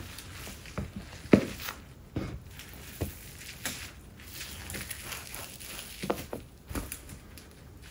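Buffalo T24400 platform boots stepping and pressing down on mashed cheeseburgers and fries on a tile floor: a scatter of soft, irregular thumps, the loudest about one and a half seconds in.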